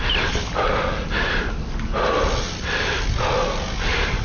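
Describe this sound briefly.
A cyclist panting hard, quick even breaths of someone out of breath from a steep climb, over a low rumble of wind on the microphone.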